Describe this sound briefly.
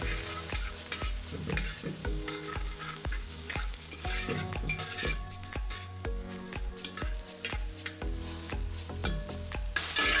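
Sliced shallots and green chillies sizzling in hot coconut oil in a wide metal uruli while a spatula stirs and scrapes them.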